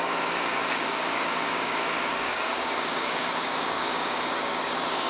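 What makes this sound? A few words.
pressure washer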